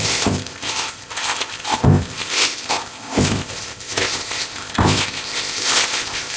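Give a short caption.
Thin plastic packing bag crinkling and rustling as it is pulled off a mixer, irregular throughout.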